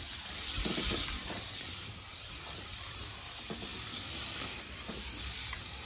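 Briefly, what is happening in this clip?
HO-scale slot car running around a plastic track.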